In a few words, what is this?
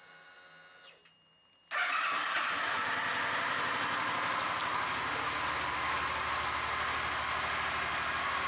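motorcycle engine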